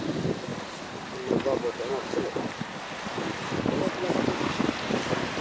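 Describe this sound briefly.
Wind buffeting the microphone over low, indistinct talk from a group of people standing close together.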